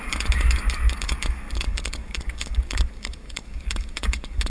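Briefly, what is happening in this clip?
Mountain bike riding fast down a dirt singletrack: tyres scraping and crunching over the trail, the bike rattling and clicking over bumps, with wind rumbling on the camera microphone.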